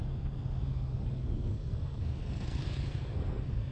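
Steady, gusty low rumble of wind buffeting the microphone of a camera mounted on a moving car's roof, mixed with the car's road noise, with a brief higher hiss about three seconds in.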